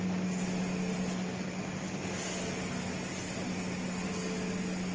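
Olive oil mill machinery running with a loud, steady noise and a constant low hum.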